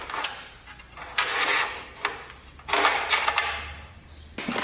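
Wires of the car's wiring harness being pulled and fed through a hole in the sheet metal: bursts of scraping and rustling with small clicks, about every second and a half, over a steady low hum.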